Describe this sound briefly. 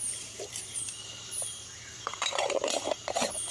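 Dawn forest ambience: insects and tree frogs calling faintly, with short high chirps repeating.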